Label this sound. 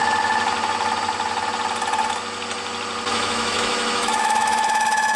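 slitting saw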